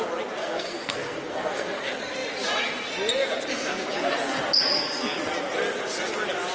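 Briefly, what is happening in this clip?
Gym ambience during a stoppage in play.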